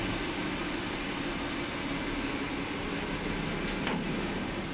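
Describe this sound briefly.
ET2M electric multiple unit running at speed, heard from inside the car: a steady rumble of wheels on the rails with a low hum.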